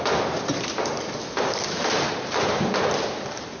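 Chalk writing on a blackboard: a series of short taps and scratchy strokes, irregularly spaced, as a formula is written out.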